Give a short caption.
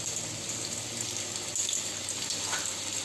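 A ball of onion bonda batter, gram-flour batter with sliced onion, sizzling in hot oil in a frying pan, with scattered sharp crackles over a steady low hum.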